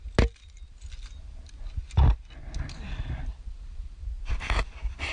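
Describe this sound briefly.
Climber's movement against a worn GoPro camera.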